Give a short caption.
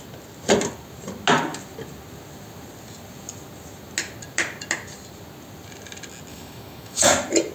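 Air hissing into a vacuum canister as its valve is opened, which presses the screw-top jar's lid down tight.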